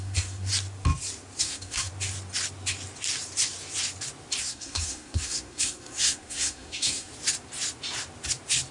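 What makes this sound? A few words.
spatula mixing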